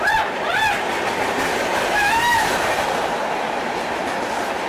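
UDAY double-decker AC chair-car express passing close by at speed: a steady loud rush of coaches and wheels on the rails. A few short rising-and-falling tones sound over it, twice in the first second and again about two seconds in.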